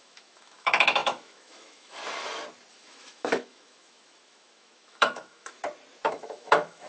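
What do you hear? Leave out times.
Heavy cast-iron lathe parts being handled and set on the lathe bed: metal clanks, knocks and scrapes as the tailstock is fitted and slid along the ways.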